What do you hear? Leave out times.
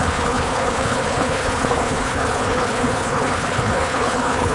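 Swarm of honey bees buzzing steadily as they fly about and crawl into a gap in the wall under a window, a swarm moving into the wall cavity.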